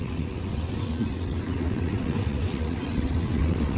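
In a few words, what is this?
freight train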